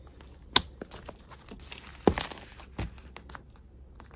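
Paper and plastic planner items being handled: quiet rustling and crinkling with a few sharp clicks, the loudest a little over two seconds in.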